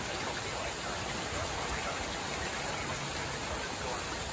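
Heavy rain pouring down steadily in a severe thunderstorm.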